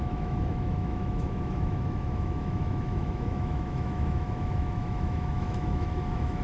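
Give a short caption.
Cabin noise inside a Boeing 777-300ER during pushback: a steady low rumble with two steady whining tones over it.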